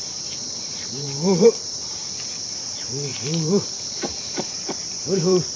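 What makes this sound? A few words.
human voice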